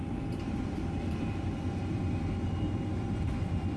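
Cabin noise inside a Boeing 747-400 taxiing after landing: a steady low rumble from its four turbofan engines at idle and the airframe rolling on the taxiway, with a faint steady whine over it.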